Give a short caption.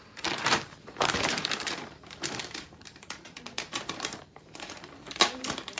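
Clear plastic bag crinkling and rustling as it is handled and lifted out of a cardboard box, in irregular crackles.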